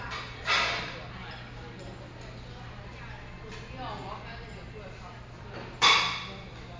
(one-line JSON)
{"title": "Taipei - In the restaurant", "date": "2013-08-18 15:35:00", "description": "In the restaurant, Sony PCM D50 + Soundman OKM II", "latitude": "25.02", "longitude": "121.53", "altitude": "21", "timezone": "Asia/Taipei"}